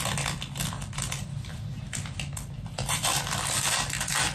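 Pens and their packaging being handled: irregular rustling and light clicks, getting busier about three seconds in.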